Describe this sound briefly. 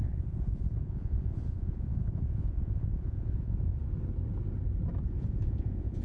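Steady low rumble of a car driving on a wet road, heard from inside the cabin, with a few faint clicks.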